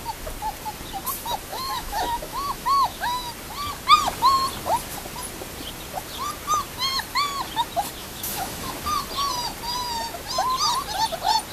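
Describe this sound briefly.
Four-week-old white shepherd puppies whimpering: many short, high, rising-and-falling whines and squeaks in quick runs.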